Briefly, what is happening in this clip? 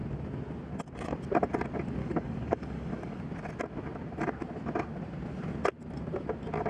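Irregular metallic clicks and taps of a wrench working the nut on a car battery's hold-down clamp as it is tightened, over a steady low background rumble.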